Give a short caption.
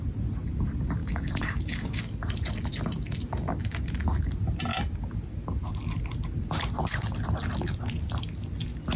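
Pomeranian chewing food it has just taken from chopsticks: a run of small, faint clicks and crunches of its teeth.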